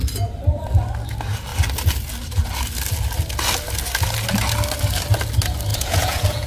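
Scraping and crinkling as charred bell peppers are pried out of aluminium foil and hot embers with knife blades and set into a wicker basket, with many light clicks of metal on foil and charred skin.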